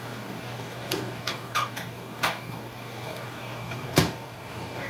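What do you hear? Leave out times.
Omelette frying in a nonstick pan: a faint steady sizzle under a constant appliance hum with two faint steady tones.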